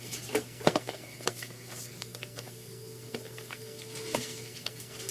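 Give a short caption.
Scattered light clicks and taps, a few at a time.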